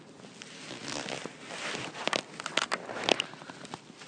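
Rustling with scattered sharp clicks and knocks from a handheld phone and clothing as the person filming shifts about in a car's cabin, starting about a second in.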